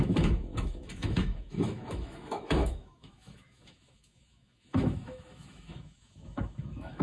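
Irregular knocks and clunks of an oil boiler's expansion vessel and its fittings being handled and worked free of the boiler casing. The loudest knock comes about two and a half seconds in, followed by a short quiet pause and a few more clunks.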